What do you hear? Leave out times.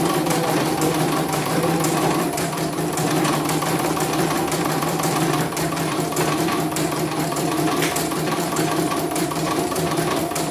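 CNY computerized embroidery machine running, its needle stitching a design at a steady pace.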